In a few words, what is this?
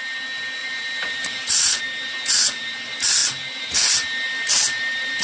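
welder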